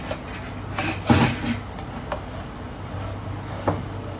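Spatula scraping and tapping against a wok while stirring garlic frying in oil: scattered scrapes and clicks, the loudest a longer scrape about a second in.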